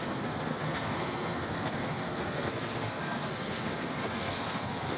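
Violent storm squall over a marina: strong wind and heavy driving rain making a steady, loud rush, heard from inside a boat's cabin.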